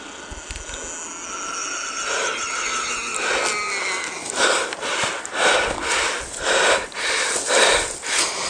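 A hunter panting hard while climbing a steep slope on foot during a long chase: loud, rasping breaths about two a second that start a few seconds in, after a quieter stretch with faint drawn-out falling whines.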